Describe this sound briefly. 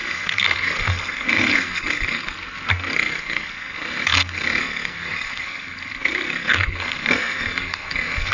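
KTM 350 XC-F dirt bike's four-stroke single-cylinder engine revving up and down under hard riding, with frequent sharp knocks and rattles as the bike bounces over rough trail.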